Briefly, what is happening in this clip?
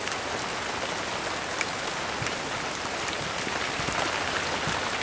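Steady rain falling: an even hiss with scattered single drops ticking close by.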